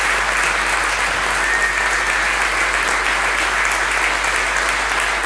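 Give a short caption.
The wind band's last chord dies away in the church's reverberation.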